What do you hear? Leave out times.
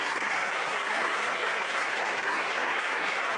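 Audience applauding steadily.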